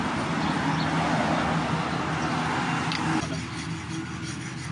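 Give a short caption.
Leaf-spring steel axe blade rubbed back and forth on a wet whetstone, a continuous rasping grind with a steady low hum underneath.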